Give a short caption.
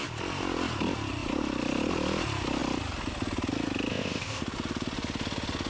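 Yamaha YZ250FX dirt bike's single-cylinder four-stroke engine, heard from the rider's seat, revving up and down again and again as the throttle is worked on a trail.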